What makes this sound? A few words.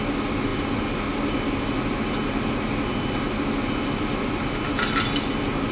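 truck engine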